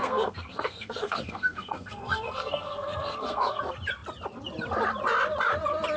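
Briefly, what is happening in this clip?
A flock of chickens clucking and giving drawn-out calls while they are fed, with many short sharp taps of pecking at feed on the ground.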